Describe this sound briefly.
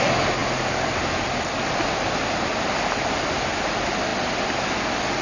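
Steady rushing noise, even and unbroken.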